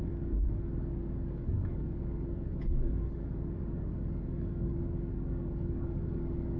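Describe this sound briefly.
Car driving at speed on an expressway, heard from inside the cabin: a steady drone of engine and road noise with a held low hum.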